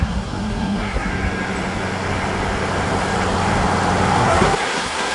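Toyota LandCruiser 4WD driving along a sealed road: steady engine hum under tyre noise that grows louder as it approaches. About four and a half seconds in it cuts off abruptly, leaving a rushing sound of flowing creek water.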